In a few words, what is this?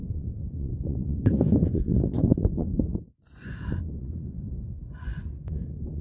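wind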